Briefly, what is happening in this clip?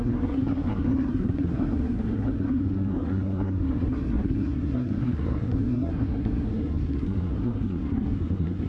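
Harley-Davidson V-Rod's liquid-cooled V-twin running steadily under way, heard from the rider's seat with wind noise.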